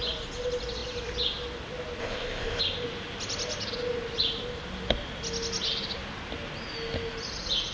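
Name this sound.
birds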